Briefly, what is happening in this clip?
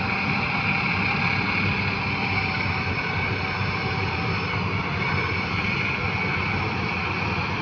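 Tracked rice combine harvester running steadily as it works through the crop.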